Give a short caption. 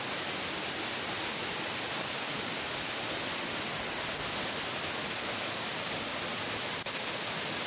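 A waterfall pouring down a rock face into a plunge pool: a steady rushing of falling water with a bright hiss.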